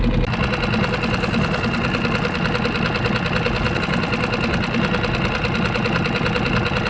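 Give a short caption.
Small outboard motor on a skiff running steadily.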